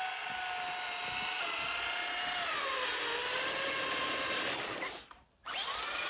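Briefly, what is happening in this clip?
Electric RC buggy's motor whining under throttle, its pitch rising and falling as the throttle changes.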